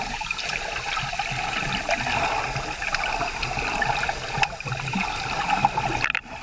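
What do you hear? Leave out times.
Sea water sloshing and gurgling around a snorkeler's waterproof action camera at the surface, a continuous churning wash.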